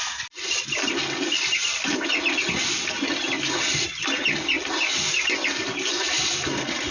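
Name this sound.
milking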